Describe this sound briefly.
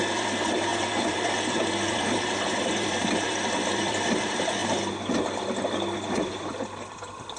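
Whirlpool AWO12963S washing machine taking in water, with a hiss of water running into the drum.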